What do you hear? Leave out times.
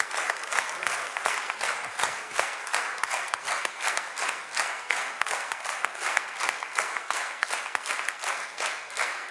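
Studio audience applauding.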